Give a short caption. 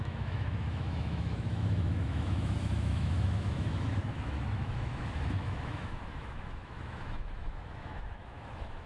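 Road traffic: vehicles passing on a two-lane road.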